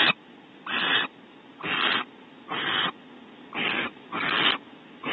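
Barn owl giving a run of short, rasping hissing calls, about one a second, each lasting about a third of a second.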